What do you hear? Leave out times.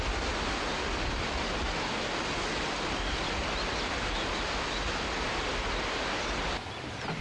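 Steady outdoor ambience: an even rushing noise with scattered faint high chirps.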